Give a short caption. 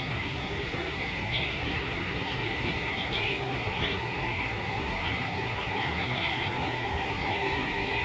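Outdoor riverbank ambience: wild birds giving many short chirps and calls over a steady low rushing noise and a thin steady high tone.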